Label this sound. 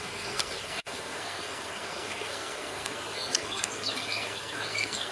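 bird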